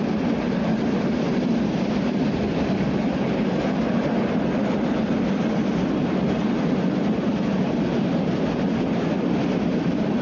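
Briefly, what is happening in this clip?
Long freight train of open freight wagons rolling past close by: a steady, loud rumble of steel wheels on the rails.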